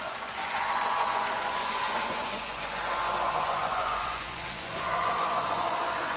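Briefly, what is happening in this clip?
Graham Farish N gauge model of a Stanier 8F steam locomotive running along the layout track with its coaches.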